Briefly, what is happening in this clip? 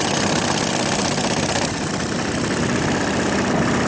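Pneumatic jackhammer breaking up a concrete roof slab, a fast steady hammering rattle.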